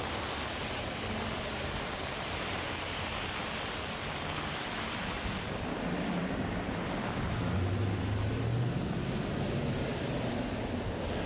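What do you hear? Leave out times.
Strong storm wind buffeting a GoPro microphone, a low rumble that surges and eases, over the steady hiss of heavy rain.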